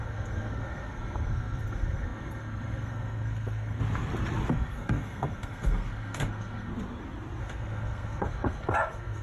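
Footsteps on pavement and steps over a steady low rumble, then three quick knocks on a front door near the end.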